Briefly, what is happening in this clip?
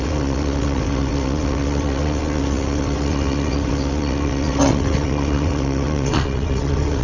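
A bus's diesel engine and drivetrain droning steadily, heard from inside the saloon. The engine has a leaking turbo.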